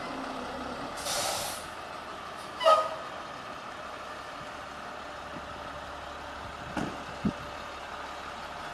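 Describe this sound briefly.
Chevy C7500 medium-duty truck.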